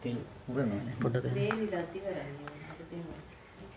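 A man's voice, low and not clearly worded, for about three seconds, with a few light clinks among it.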